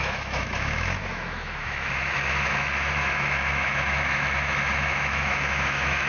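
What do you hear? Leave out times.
Massey Ferguson tractor's diesel engine running steadily under load as it pulls a loaded sugarcane trolley.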